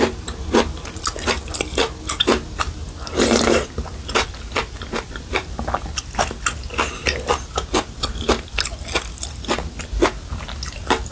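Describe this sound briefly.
Close-miked eating of cold spicy bibim noodles with bean sprouts and young radish kimchi: crisp, crunchy chewing with many small clicks throughout. Three longer slurps stand out.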